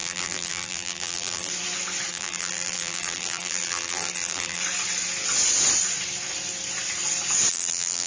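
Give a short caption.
Fish frying in hot oil in a pan, sizzling steadily.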